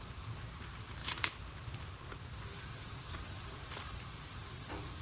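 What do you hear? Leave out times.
Clear plastic sticker-pack sleeves crinkling and clicking as they are handled and shuffled, in scattered short crackles and taps over a steady low hum.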